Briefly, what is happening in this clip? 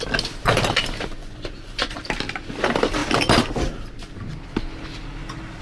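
Hard household items clattering and clinking against each other as trash is dug through in a dumpster: irregular knocks and clinks in clusters, with short lulls between.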